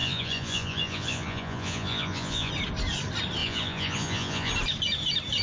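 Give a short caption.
Asian glossy starlings (cucak keling) calling, a dense stream of rapid high chirps and twitters.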